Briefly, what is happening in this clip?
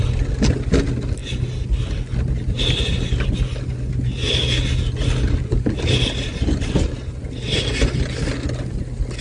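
Bicycle tyres rolling over the wooden planks of a bridge deck, a continuous rumbling clatter.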